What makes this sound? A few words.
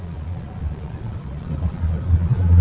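rumble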